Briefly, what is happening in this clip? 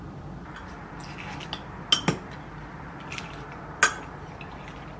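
Fork beating eggs in a glass measuring cup.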